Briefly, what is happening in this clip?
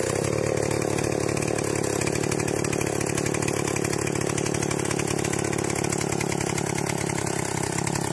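Stihl 070 two-stroke chainsaw running steadily after being started.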